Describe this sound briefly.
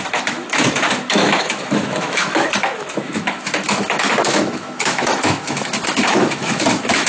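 Air hockey puck and plastic mallets clacking rapidly and irregularly against each other and the table's rails, with a dog's claws scrabbling on the tabletop.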